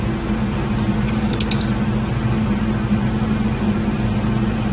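Two quick computer mouse clicks close together about one and a half seconds in, over a steady low hum.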